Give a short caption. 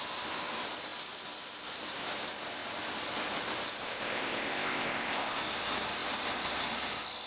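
1998 Intorex RM-115 automatic copy lathe cutting wooden turnings: a loud, continuous whir and hiss of the cutters on the spinning wood.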